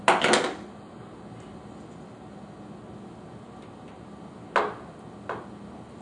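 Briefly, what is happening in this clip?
A hand tool being handled and set down on a tabletop: a sharp knock.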